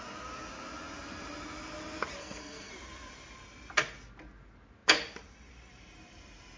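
Technics RS-1500 reel-to-reel tape deck fast-forwarding with a faint whine from the tape transport, which ends at a light click about two seconds in as the transport stops. Two loud sharp clicks follow, about a second apart.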